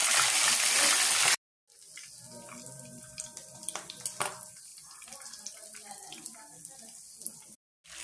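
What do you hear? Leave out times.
Hot oil sizzling as butterflied milkfish (bangus) fries in a pan.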